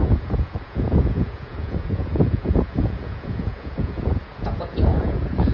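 Uneven low rumbling of wind or handling noise on a phone microphone, surging and fading, with a few faint clicks near the end.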